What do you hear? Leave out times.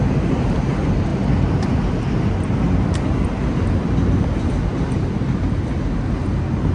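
Low, steady rumble of city traffic noise from a passing vehicle.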